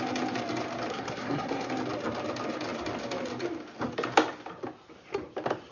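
Bernina sewing machine running steadily, stitching a straight seam, then stopping about three and a half seconds in. A few sharp clicks and knocks follow.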